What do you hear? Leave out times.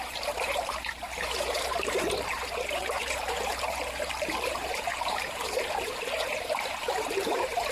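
Shallow stream water running over a rock ledge, a steady trickling babble.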